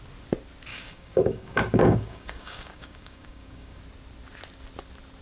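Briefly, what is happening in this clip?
Handling noises from a twisted-wire puppet armature and wire cutters.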